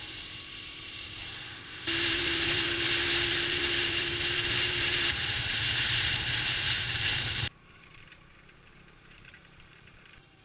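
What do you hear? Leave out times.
Motorbike riding noise: the engine running steadily under road and wind noise, in three spliced stretches.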